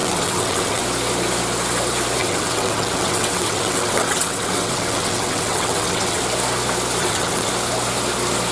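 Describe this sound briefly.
Steady rush of water pouring and bubbling into a live-bait fish tank, with the constant low hum of the tank's circulation pump underneath.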